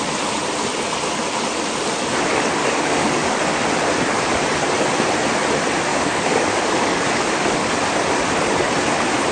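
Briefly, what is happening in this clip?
Shallow rocky stream rushing over stones and small rapids.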